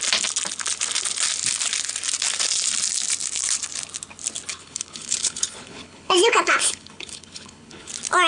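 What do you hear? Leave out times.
Cellophane wrapper of a lollipop crinkling as it is twisted and pulled off, with two short vocal sounds.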